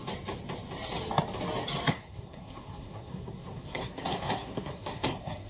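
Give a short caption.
Chef's knife slicing bell peppers on a plastic cutting board: irregular taps of the blade against the board, over steady background noise.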